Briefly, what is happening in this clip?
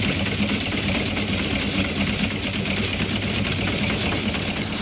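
Small single-cylinder steam engine of a steam launch running with a steady mechanical clatter.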